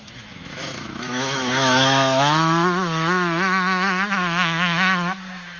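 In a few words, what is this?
dirt bike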